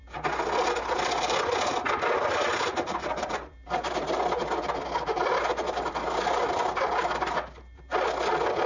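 A small file rasping in two holes in a composite model-aircraft fuselage to enlarge them: continuous rough scraping in three spells, broken briefly about three and a half and seven and a half seconds in.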